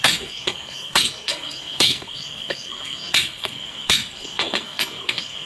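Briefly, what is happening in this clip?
Hammer blows on red-hot steel held in tongs on an anvil, forging an adze (basula) blade.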